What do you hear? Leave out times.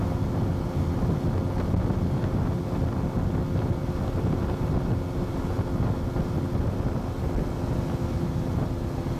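Wind buffeting the microphone at highway speed over the steady drone of an Aprilia RS4 125's single-cylinder four-stroke engine held at constant revs while cruising.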